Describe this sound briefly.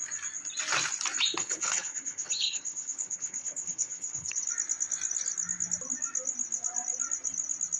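A continuous high, rapidly pulsing insect trill, cricket-like, with short high chirps and a few soft clicks and scuffs scattered over it.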